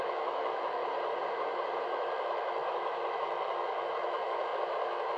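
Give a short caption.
iRobot Roomba 885 robot vacuum running, its vacuum motor and brushes making a steady whir, heard from a microphone riding on top of the machine.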